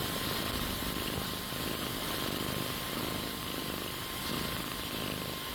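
Ragdoll kitten purring steadily while being stroked, over a constant hiss.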